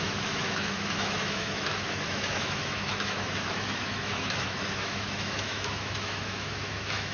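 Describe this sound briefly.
Rows of knitting machines running together: a steady mechanical din over a constant low hum, with scattered clicks and clacks.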